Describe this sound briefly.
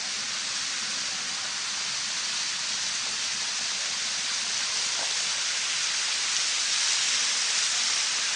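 Steady hiss and rush of a waterfall, with no voices.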